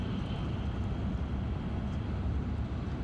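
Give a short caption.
E5 series Shinkansen running at speed, heard inside the passenger cabin.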